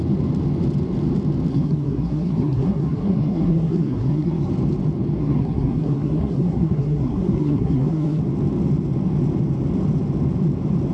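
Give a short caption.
Steady cabin noise of a Boeing 737-800 airliner at cruising altitude: an even, low rush of airflow and engine drone through the fuselage, unchanging throughout.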